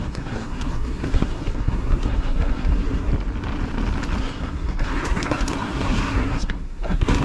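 Mountain bike riding fast down a dirt forest trail: tyres rolling over dirt and loose stones with a stream of rattling clicks over the bumps, under heavy wind rumble on the camera's microphone. The noise drops briefly about six and a half seconds in.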